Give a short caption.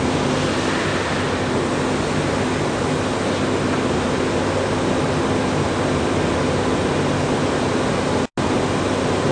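Kuhlmeyer TBS weld-dressing sanding machine running: a steady, loud rushing noise with a constant low hum.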